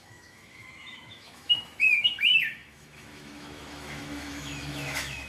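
A caged cang jambul, a crested songbird, calls a short, loud phrase of quick whistled notes about one and a half seconds in. Fainter notes come before and after it. A low hum builds in the background during the second half.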